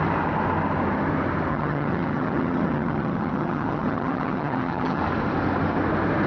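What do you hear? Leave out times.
Boeing 777-300ER's GE90-115B jet engines running as the airliner rolls along the runway: a steady rushing noise with a low hum that keeps an even level throughout.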